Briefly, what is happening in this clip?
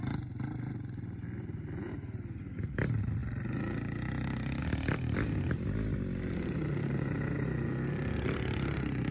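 ATV engine running on a trail, its pitch rising and falling with the throttle.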